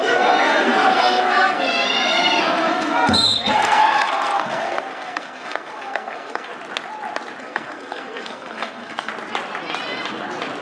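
Spectators yelling from the gym bleachers, then a single thud with a short, high whistle blast about three seconds in: the referee's mat slap and whistle signalling a fall, which ends the wrestling match. Scattered clapping follows.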